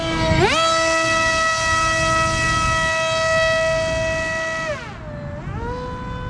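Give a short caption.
Foamboard RC F-117 model's battery-powered electric motor and propeller whining in flight.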